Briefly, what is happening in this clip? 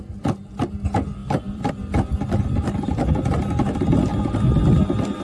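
Live accompaniment for a Papuan dance.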